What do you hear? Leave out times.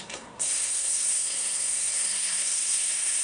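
Bodor T6A fiber laser tube cutter cutting square carbon-steel tube: a steady, loud hiss of assist gas jetting from the cutting head.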